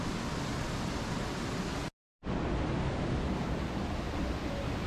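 Waterfall rushing: a loud, steady roar of falling water, broken by a moment of dead silence about halfway through.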